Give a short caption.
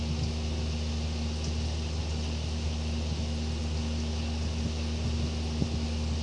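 Steady low hum with an even hiss over it, unchanging throughout, with a few faint ticks.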